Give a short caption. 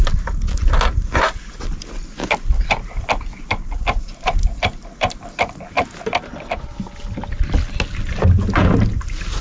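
A wooden pestle pounding in a metal mortar, giving a long run of irregular sharp knocks with some heavier thuds among them.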